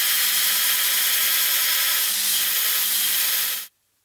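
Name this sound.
belt grinder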